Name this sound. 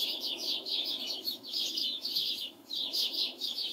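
birds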